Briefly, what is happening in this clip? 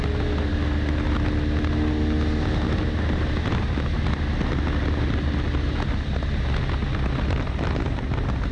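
BMW GS Adventure motorcycle engine under way, with heavy wind rush on the microphone.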